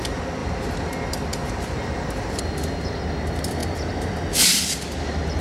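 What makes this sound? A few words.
diesel locomotive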